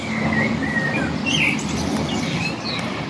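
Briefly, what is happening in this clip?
Small birds chirping and warbling in short phrases over a steady low rumble.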